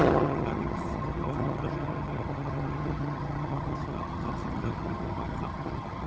berlin: friedelstraße - the city, the country & me: sewer works
excavator loading a truck. site engineer asked me if I performed a noise level measurement - when I said no, he began to explain the works...
the city, the country & me: december 5, 2013